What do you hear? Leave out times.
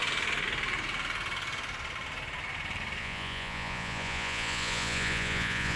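Fresh engine oil pouring from a 5-litre can through a cut plastic-bottle funnel into the engine's oil filler, over a steady engine-like running sound.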